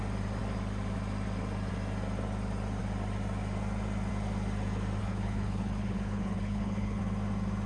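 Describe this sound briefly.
Kubota BX23S compact tractor's three-cylinder diesel engine running steadily as the tractor drives.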